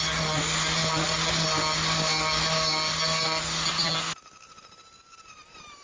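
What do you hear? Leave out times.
Angle grinder with a King Arthur Lancelot chainsaw-tooth carving disc shaping soft cedar.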